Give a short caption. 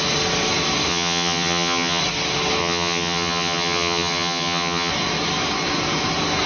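Pulley-type straight-line wire drawing machine running, drawing wire over its capstans: a steady, even mechanical rush with a constant high whine.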